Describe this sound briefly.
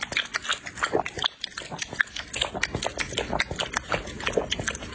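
Dog lapping liquid from a plate: rapid, wet, irregular tongue clicks and slurps.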